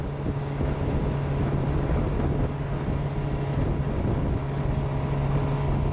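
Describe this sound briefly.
Suzuki GSX-R750's inline-four engine running as the bike is ridden, with wind rushing over the microphone.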